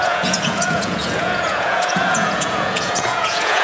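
A basketball being dribbled on a hardwood court, with short high sneaker squeaks, over steady arena crowd noise.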